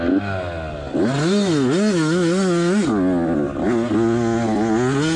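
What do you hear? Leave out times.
Yamaha YZ85 two-stroke dirt bike engine, heard from on the bike, revving up and down hard as the throttle is worked on a rough woods trail.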